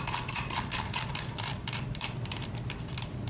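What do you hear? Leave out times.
Light, irregular clicking and clinking of small metal parts as the axle and its nuts are handled and worked out of a Sturmey-Archer drum brake bicycle hub.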